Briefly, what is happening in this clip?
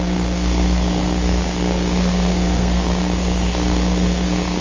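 Steady electrical mains hum with a stack of overtones and a faint high steady whine, unchanging throughout; nothing else is heard.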